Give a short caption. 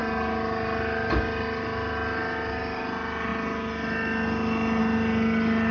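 Hydraulic baler's motor and pump running with a steady hum holding a few fixed tones.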